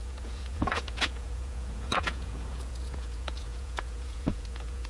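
Scattered light clicks and taps, about seven of them with the sharpest a little past one and a half seconds in, as hands work a two-part silicone mold apart on the bench, over a steady low hum. The mold is not separating cleanly on its parting line.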